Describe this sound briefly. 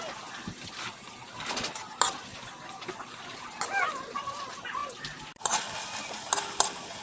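Metal spatula clinking and scraping against a wok as fried rice is stirred, over a steady sizzle.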